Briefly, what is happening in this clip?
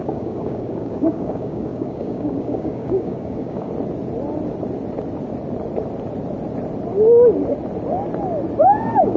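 Steady heavy rain.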